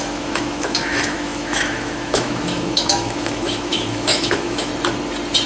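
A spoon clinking and scraping against a stainless steel bowl while stirring rice flour mixed with hot water, in scattered light ticks.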